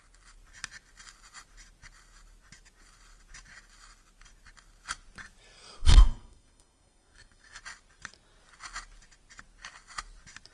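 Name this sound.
hand saw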